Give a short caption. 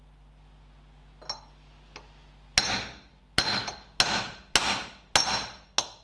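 Hammer tapping a metal drift to drive the outer race (cup) of a tapered roller bearing into a Ferguson TED20 front wheel hub. Sharp metallic taps with a ringing note come in bursts of a few strikes, separated by short pauses, as the race is worked down into its seat.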